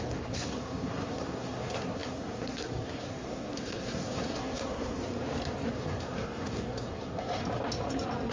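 Scattered small clicks and rustles of hands and tools handling things on a repair bench, more of them near the end, over a faint steady hum.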